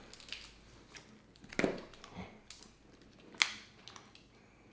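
Snow crab leg shells being cracked and snapped apart by hand: scattered sharp cracks and crackling of shell, with one loud snap about three and a half seconds in.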